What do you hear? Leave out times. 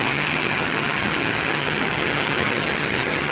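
Waterfall with two falls plunging into a rock pool.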